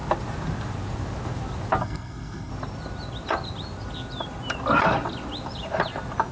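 Sharp clicks and knocks of hands working plastic and metal parts on a Chevy 5.3 Vortec engine's intake. There are a handful of separate hits, the loudest near the middle and a small cluster a little later, with faint bird chirps in the background.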